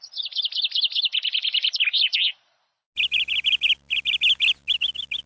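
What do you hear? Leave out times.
Small songbirds chirping: quick runs of high tweets in bursts.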